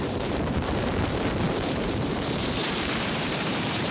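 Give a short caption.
Loud wind buffeting the microphone while riding an open motorcycle along a road, with the engine and tyre noise running underneath.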